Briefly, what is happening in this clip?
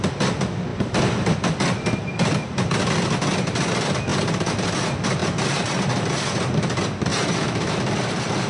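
Kerala temple-festival fireworks (vedikkettu).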